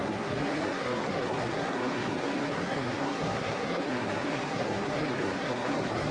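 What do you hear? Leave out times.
A small river rushing over a low rock ledge and through shallow riffles: a steady, even splashing rush of water.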